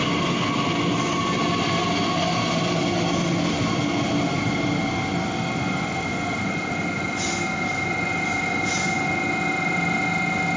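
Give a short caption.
Bombardier Talent 2 electric multiple unit (DB class 1442) pulling in and braking to a stop: several whining drive tones slide down in pitch as it slows, growing louder as it comes alongside.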